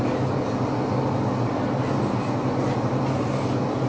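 Steady rushing background noise with a low hum underneath, holding an even level throughout.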